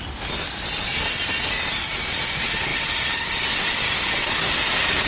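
Container freight train wagons rolling past on steel rails, their wheels giving a steady high-pitched squeal over the rolling noise. The sound jumps louder about half a second in and then holds steady.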